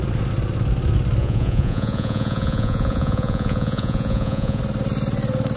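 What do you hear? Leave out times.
An engine running steadily, its note shifting a few times.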